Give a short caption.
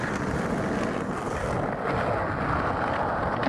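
Skateboard wheels rolling on the concrete of a skate bowl, a steady rumble, with a few faint clicks.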